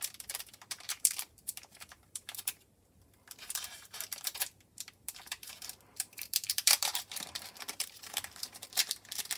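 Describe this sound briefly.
Foil wrapper of a Pokémon Trading Card Game booster pack crinkling and tearing as it is opened by hand.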